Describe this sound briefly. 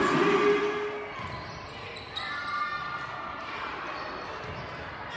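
Gym sounds of a basketball game: the ball bouncing on a hardwood court, sneakers squeaking and players and spectators calling out.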